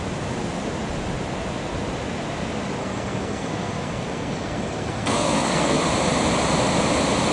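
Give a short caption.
Water rushing through a dam's open spillway gates, a steady rushing noise.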